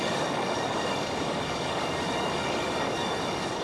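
Saturn V moon rocket's first-stage engines firing at liftoff: a dense, steady rumbling noise with no break.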